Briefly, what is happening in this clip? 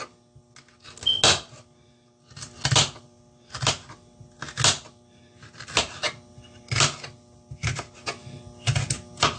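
Kitchen knife cutting through peppers and onion onto a cutting board.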